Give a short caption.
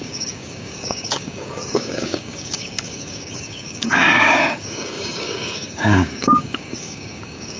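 Insects chirring steadily at a low level over a man eating.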